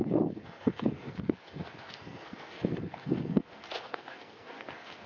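Footsteps of a person walking across grass and sandy ground: an irregular series of soft steps with grass rustling underfoot.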